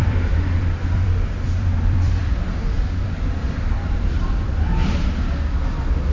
sitting and waiting at Schiphol airport ambience Holland
The Netherlands